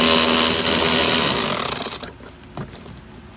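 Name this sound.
power tool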